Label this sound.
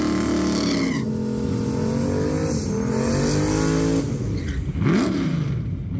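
car engine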